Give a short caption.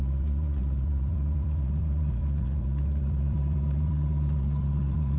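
Suzuki Samurai 4x4's engine running at a steady, unchanging pitch.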